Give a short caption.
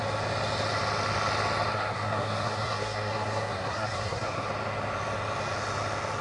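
Heavy four-wheel-drive tractor's diesel engine running steadily under load as it pulls a drag disc harrow through the soil, a continuous low hum with a broad rushing noise over it, slowly fading as it moves away.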